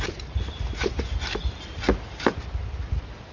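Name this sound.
hand saw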